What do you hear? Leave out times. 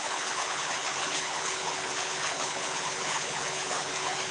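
Hidrostal submersible pump running in a small basin: a steady hum with the rush of water swirling into its intake.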